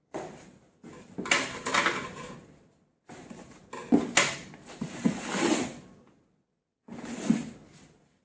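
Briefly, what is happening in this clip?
Scissors cutting plastic packing straps and slitting the tape on a cardboard box, with the box scraped and shifted between cuts. The sounds come in irregular bursts, broken by a few abrupt dead-silent gaps.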